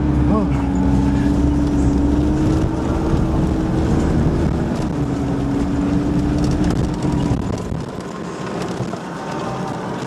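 A 4x4's engine heard from inside the cab, running under steady throttle with a steady pitch. A short laugh comes just after the start, and the engine note and its rumble drop away about eight seconds in.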